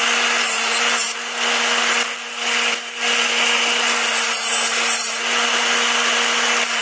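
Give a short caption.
Columbia bench grinder running with a wire wheel, scrubbing a small steel screw held in pliers: a steady motor hum under a harsh scratching that lets up briefly several times as the part is lifted and turned. The wire wheel is cleaning corrosion and grime off the outboard's lower-unit mounting screws.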